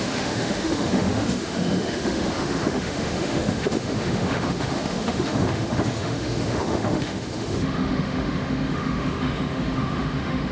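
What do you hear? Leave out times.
A train running, a continuous loud rumble and hiss with faint clicks.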